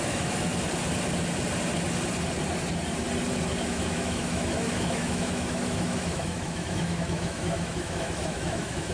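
Hot rod coupe's engine idling steadily, a low even rumble.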